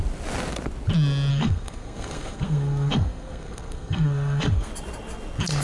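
A man's voice making short, drawn-out hesitation sounds ('aah'), each about half a second long, about one every second and a half, five in all, while he writes.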